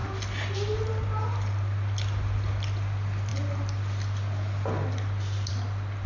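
Baby monkeys chewing and handling food, small wet smacks and clicks, over a steady low hum.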